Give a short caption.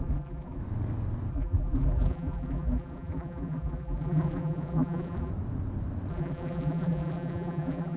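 Harley-Davidson V-twin motorcycle engine running steadily at cruising speed inside a road tunnel, with other motorcycles riding close by.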